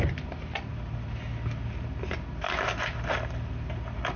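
Clear plastic scoop digging into a tub of powdered modeling mask and tipping the powder into a plastic mixing bowl: scattered short crunchy scrapes and light taps.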